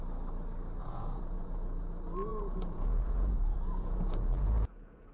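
Engine and road rumble inside a car, picked up by a dashcam: a loud, steady low rumble that grows heavier about two and a half seconds in, with a few brief wavering high tones over it. It cuts off suddenly about four and a half seconds in.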